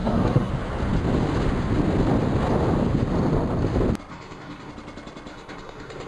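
Wind rushing over a motorcycle-mounted camera's microphone, mixed with engine and road noise while riding. It cuts off abruptly about four seconds in and gives way to a quieter steady hum.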